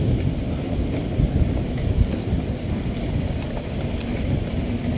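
Steady rumble of wind buffeting the microphone and tyres rolling over a sandy dirt track, picked up by a camera on a moving mountain bike.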